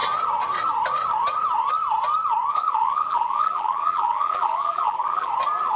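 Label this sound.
siren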